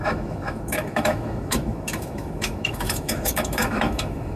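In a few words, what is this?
metal fittings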